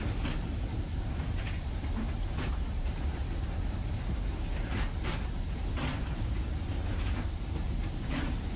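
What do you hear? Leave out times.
Cab of the Southern 4501 2-8-2 steam locomotive under way: a steady deep rumble with rattles and clanks from the running gear and rails.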